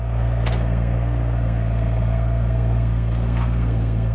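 Hitachi 35U mini excavator's diesel engine running steadily with a deep hum, cutting in abruptly, with a light knock about a second in and another near the end.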